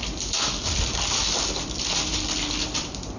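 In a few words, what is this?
plastic bag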